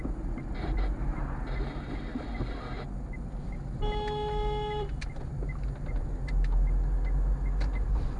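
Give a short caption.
Low engine and tyre rumble of a car driving, heard from inside the cabin.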